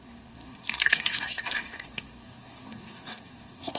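Distilled water poured through a plastic funnel into a cell of a flooded lead-acid battery: a splashing trickle about a second in, lasting about a second, to bring the electrolyte above the plates. A few light clicks follow near the end.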